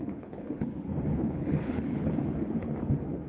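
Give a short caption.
Many fireworks going off across the city at a distance.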